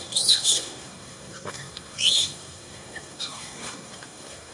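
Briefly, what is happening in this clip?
Infant long-tailed macaque calling for its mother with short, high-pitched squeals, each rising and falling.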